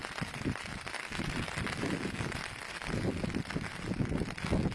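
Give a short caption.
Wind buffeting the microphone in irregular gusts, over a steady hiss.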